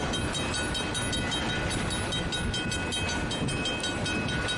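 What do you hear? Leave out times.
Freight train of tank cars rolling past close by: a steady rumble of the cars with rapid clicking from the wheels, and a thin high tone over it.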